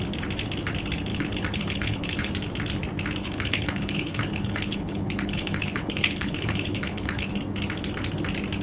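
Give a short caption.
Fast, continuous two-handed typing on a Venn by Gok mechanical keyboard built with a carbon-fibre plate, leaf-spring sandwich mount, no case dampening, Bolsa Supply Zaku switches and GMK Dots keycaps: a dense stream of key clacks with a few brief pauses.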